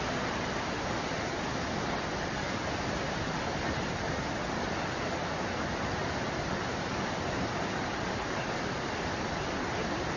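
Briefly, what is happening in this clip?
Whitewater of the Eisbach standing river wave rushing steadily, a constant roar of fast water breaking over the riverbed step.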